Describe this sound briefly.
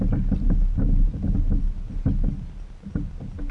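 A person climbing aboard a small homemade catamaran: footsteps and knocks on its plywood deck over a low bumping of the boat.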